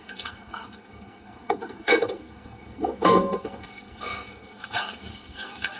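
Kitchenware knocking and scraping in a metal frying pan: fried rice stirred with a wooden spatula, and a steel plate tipping fried prawns in. Two sharp knocks, about two and three seconds in, the second and loudest a ringing metallic clink, with soft scraping between.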